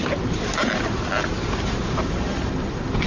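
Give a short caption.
Wooden beehive boxes and a metal hive tool knocking and clicking as the boxes are lifted and set down on the hive.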